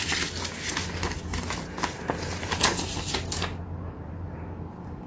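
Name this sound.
paper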